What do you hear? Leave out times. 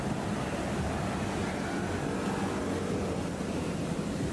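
Alstom Citadis 302 electric trams running along street track.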